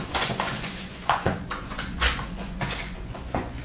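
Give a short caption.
Upper Deck hockey card box and pack wrappers being handled and torn open: quick, irregular crinkling and rustling throughout, with a faint steady low hum underneath.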